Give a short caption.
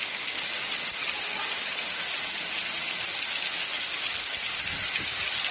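Heavy rain pouring steadily and splashing onto paved tiles, a continuous even hiss.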